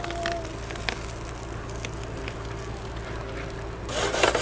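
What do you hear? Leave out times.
Metal tongs scraping and clicking on a small charcoal grill's grate as grilled steaks are lifted onto a paper plate, over a faint sizzle.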